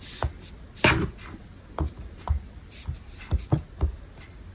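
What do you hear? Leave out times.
Fingertips tapping an iPhone's screen and the phone in its TPU case being handled on a desk mat: a dozen soft, irregular taps and light knocks.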